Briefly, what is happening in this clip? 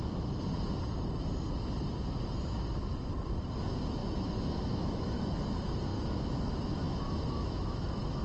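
Steady rush of wind buffeting the microphone from the airflow past a rigid-wing hang glider flying at about 30 mph.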